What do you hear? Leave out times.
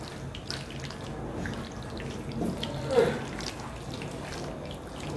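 Diced raw chicken sizzling in a frying pan as a wooden spatula stirs it, scraping and knocking against the pan.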